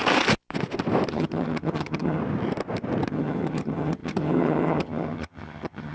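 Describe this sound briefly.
Wind buffeting and crackling on a kite-borne camcorder's built-in microphone, with rustling and knocks as the camera tumbles through grass and brush, cut by three brief total dropouts.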